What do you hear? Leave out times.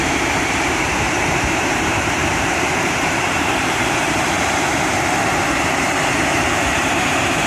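Steady rushing of river water spilling over a low concrete weir.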